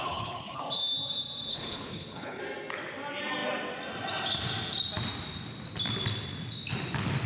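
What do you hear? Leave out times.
Basketball bouncing on a hardwood gym floor during play, with players' voices calling out throughout, echoing in a large gym.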